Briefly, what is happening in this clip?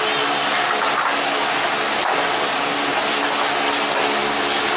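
A dog chewing and tearing at a cardboard McNuggets box, scattered crackles and crinkles over a steady hiss and hum.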